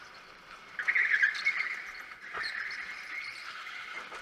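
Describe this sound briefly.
Go-kart lapping a smooth indoor track, heard from on board: tyres squealing through the corners, with mechanical rattle.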